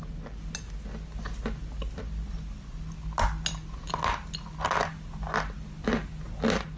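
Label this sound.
chalk eating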